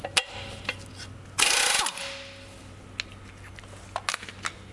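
Impact wrench with a 27 mm socket hammering briefly on an outboard motor's propeller nut to undo it, about one and a half seconds in. Scattered clicks of the tool and socket come before and after, over a steady low hum.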